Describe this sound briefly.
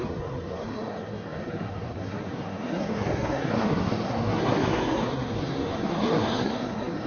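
Heavy storm surf: waves breaking and washing in a steady rush, with wind buffeting the microphone.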